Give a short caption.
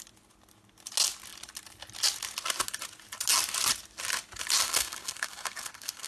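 Clear plastic crinkling and crackling as a Hobonichi Cousin clear cover-on-cover and its plastic sleeve are handled and flexed.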